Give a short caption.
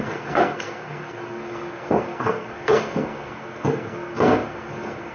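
Laminated wooden board pieces set down one by one onto a wooden frame, giving a series of about seven sharp wooden knocks and clacks.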